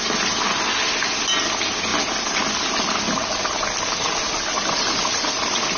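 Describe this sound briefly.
Pieces of duck frying in hot oil in a kazan.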